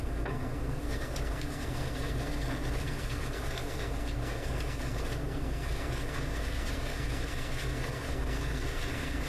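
Omega boar-bristle shaving brush being swirled on a shaving-soap puck to load more soap, because too little was loaded and no lather is building, over a steady low hum. There is a short clatter right at the start.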